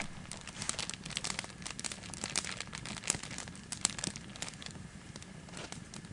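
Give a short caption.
Wood campfire burning in a stone fire ring.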